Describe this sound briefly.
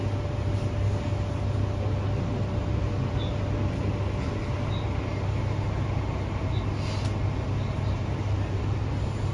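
MTR Hyundai Rotem K-Train electric multiple unit running at speed, heard inside a passenger car: a steady deep rumble with a faint steady whine that comes and goes over long stretches, and a few light clicks.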